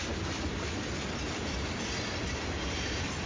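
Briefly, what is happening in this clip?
Loaded freight cars, mostly tank cars, rolling steadily past at close range: steel wheels rumbling and clattering on the rail, with faint high wheel squeal that comes and goes.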